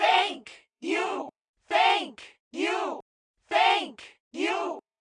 Speech > Conversation / Crowd
Thank you Crowd Chant
A crowd chanting "Thank you" three times. My voice recorded with a Shure M58 and processed in Logic Pro.
Chanting, Crowd, Thankyou